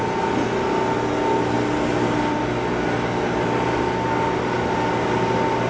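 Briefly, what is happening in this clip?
CNC machine tool running under power: a steady mechanical hum and whine made of several constant tones.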